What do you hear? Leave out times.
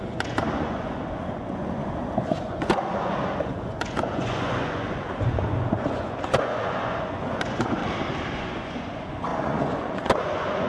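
Skateboard wheels rolling on smooth concrete, broken by repeated sharp pops and clacks as the board is popped and landed, over and over, in nose manual nollie flips out.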